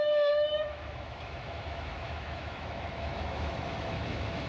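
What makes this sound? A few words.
diesel railcar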